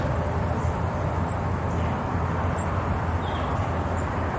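Steady outdoor ambience: a low rumble with a constant thin high-pitched tone over it.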